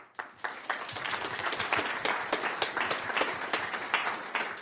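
Auditorium audience applauding: many hands clapping, swelling after a sudden start and fading away near the end.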